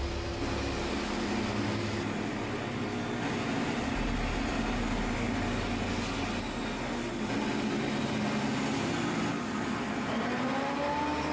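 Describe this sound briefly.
Woodshop power tools running.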